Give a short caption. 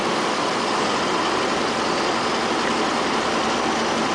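A vehicle engine idling steadily under an even wash of outdoor noise, with a constant low hum.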